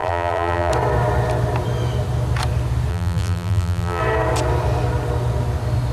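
Diesel freight locomotive's air horn sounding as the train approaches: a long blast, a second blast about four seconds in, and a third starting near the end, over a steady low rumble.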